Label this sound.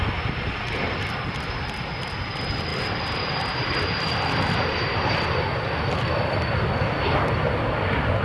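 aircraft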